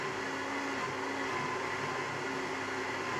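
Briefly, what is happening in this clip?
Countertop electric blender puréeing jameed.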